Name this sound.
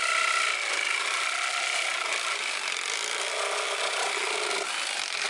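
reciprocating saw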